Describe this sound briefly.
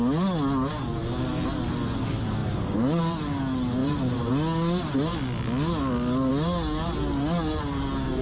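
Dirt bike engine under riding load, its pitch rising and falling over and over as the throttle is opened and closed.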